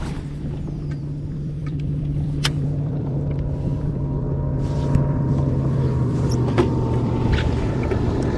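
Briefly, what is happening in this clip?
A motor running steadily, a hum with a few held tones and some sharp clicks.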